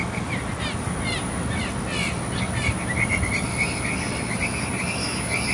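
Blue jays giving soft courtship calls: faint runs of quick repeated notes mixed with several short downward-sliding whistles.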